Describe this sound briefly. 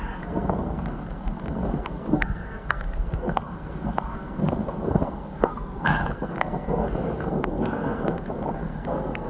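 Bicycle rolling along a leaf-covered dirt trail: tyres crunching over leaves and dirt, the bike rattling and knocking over the rough ground, with wind on the microphone.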